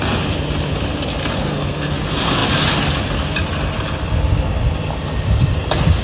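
Komatsu long-reach demolition excavator running steadily while it breaks down a concrete building, with concrete and debris crunching and rattling down. There is one sharp crack about five and a half seconds in, and wind buffets the microphone.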